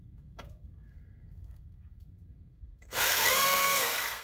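Stihl MSA 140 C battery chainsaw run for just over a second, about three seconds in: its electric motor whines up in pitch and then falls as the trigger is released, with the chain rasping against the beech log, a quick nick to mark a firewood length.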